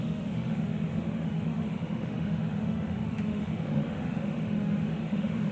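Steady low hum of a running machine with an even background noise.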